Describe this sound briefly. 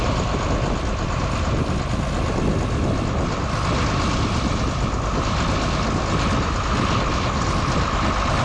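John Deere 4440 tractor's six-cylinder turbo diesel running steadily under load, a steady high whine riding over the low engine rumble.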